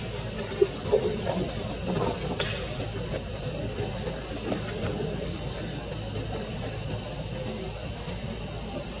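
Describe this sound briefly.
Steady high-pitched drone of an insect chorus, with a few faint short clicks and knocks scattered through.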